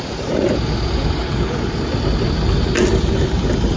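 Steady low rumble of outdoor background noise, with a single sharp click about three seconds in.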